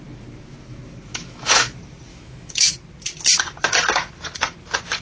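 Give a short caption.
Revolver in a kydex holster being pushed and wiggled.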